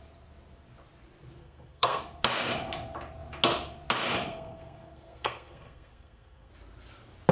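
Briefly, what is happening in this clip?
Hammer blows on a rusted universal joint held in a bench vise, driving it out of the driveshaft yoke of a 1975 Daihatsu F10. There are about seven sharp metal strikes at uneven intervals, and several leave a short ringing tone.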